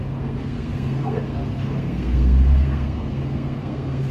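Steady low mechanical hum, with a brief louder low rumble a little over two seconds in.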